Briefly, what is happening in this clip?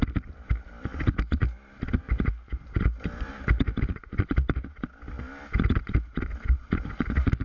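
Bike ride over a rocky dirt trail: constant irregular rattling and knocking as the bike and its mounted camera jolt over stones, with wind on the microphone.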